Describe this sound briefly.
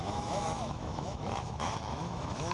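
A large field of off-road dirt bikes running together, many engines idling and revving at once.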